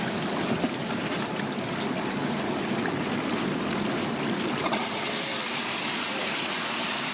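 Steady rushing, bubbling water in the stainless steel tank of a vegetable washing machine, the water churned by air bubbles as lettuce is washed.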